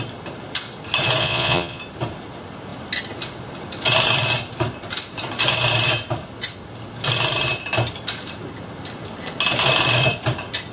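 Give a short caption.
Manual chain hoist being hand-pulled to raise an engine.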